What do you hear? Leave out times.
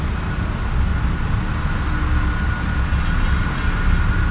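A low, uneven rumble with a thin steady whine above it.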